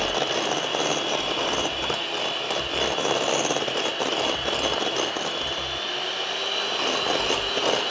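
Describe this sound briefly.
Electric hand mixer running steadily, its beaters whisking beaten eggs in a glass bowl.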